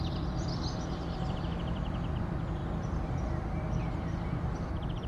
berlin: friedhof stubenrauchstraße - the city, the country & me: cemetery stubenrauchstraße
birds vs. excavators of a construction site close to the cemetery
the city, the country & me: april 10, 2013
Deutschland, European Union, 10 April 2013, 12:30